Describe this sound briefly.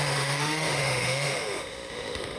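Chainsaw running at high revs while ripping along the grain of a sycamore round to make noodle cuts.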